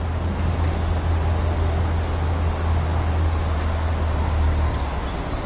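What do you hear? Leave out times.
Outdoor forest ambience through a trail camera: a steady hiss and low hum, with a few faint, short bird chirps scattered through.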